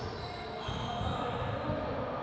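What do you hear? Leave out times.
Basketball game in a gym: the ball bouncing on the court with repeated dull thuds, short high squeaks from shoes on the floor, and players' voices echoing in the hall.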